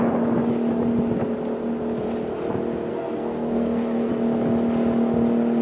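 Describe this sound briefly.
RNLI lifeboat's engines droning steadily as it runs at speed.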